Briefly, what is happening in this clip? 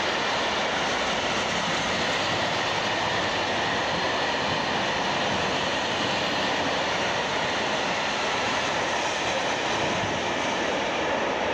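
Freight train of bogie hopper wagons passing close by, a steady rushing rumble of wheels on the rails that holds at one level throughout.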